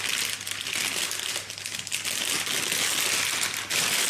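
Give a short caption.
Plastic multipack bag of fun-size Mars bars crinkling and rustling as it is handled and rummaged through.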